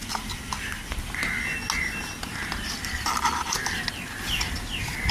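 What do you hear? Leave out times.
Cardboard box being opened by hand and a selfie stick in its plastic wrap pulled out: scattered clicks and scrapes of the cardboard with plastic crinkling.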